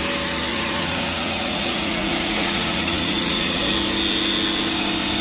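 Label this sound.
paper cutting machine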